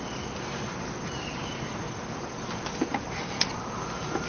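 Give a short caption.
Steady high-pitched chirring of crickets and other insects. Over it come scattered light clicks and knocks from a stir stick and cups as two-part epoxy paint is mixed.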